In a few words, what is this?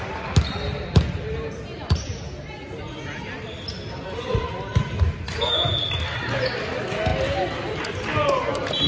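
ball bounce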